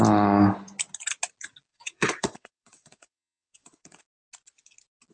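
Computer keyboard being typed on: a quick run of key clicks with a louder cluster a little past two seconds in, then fainter scattered taps. A short vocal sound comes at the very start.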